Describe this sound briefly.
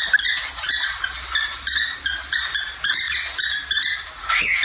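Several cockatiels calling and chattering continuously, a dense stream of overlapping squawks and chirps: the birds' breeding calls.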